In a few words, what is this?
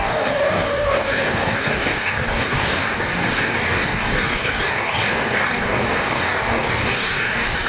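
passenger train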